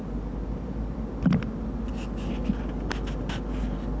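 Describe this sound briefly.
Handling noise of small objects on a cloth-covered table.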